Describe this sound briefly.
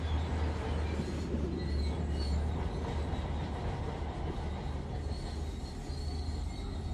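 Crawler bulldozer working, its diesel engine a deep steady rumble under a high metallic squeal and clatter from the steel tracks.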